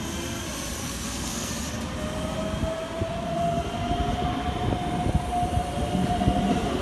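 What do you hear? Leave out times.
Keikyu 600 series electric train with Mitsubishi GTO-thyristor VVVF inverter drive pulling away from a station.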